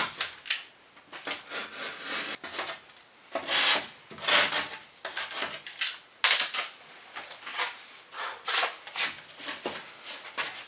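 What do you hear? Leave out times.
Utility knife cutting through drywall in irregular scraping strokes, with short pauses between, as a hole is cut out to fit a square patch.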